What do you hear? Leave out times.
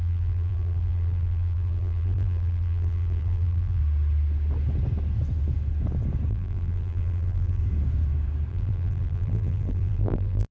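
Steady low rumble of a passenger ferry's engine, with wind on the microphone.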